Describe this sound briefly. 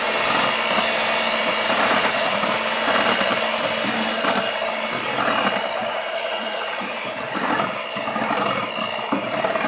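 Electric hand mixer running steadily, its beaters whisking stiff egg whites in a stainless steel bowl as the yolks and sugar are beaten in.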